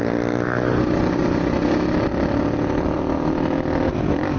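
Motorcycle engine running while riding along, its pitch rising a little in the first second and then holding steady, with wind rush over the microphone.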